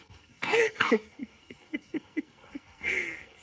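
A person laughing: a breathy outburst, then a quick run of short falling 'ha' pulses, about five a second, with another breath toward the end.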